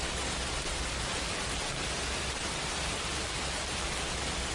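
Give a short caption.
Steady heavy rain: an even, unbroken hiss of pouring rain with a steady low rumble underneath.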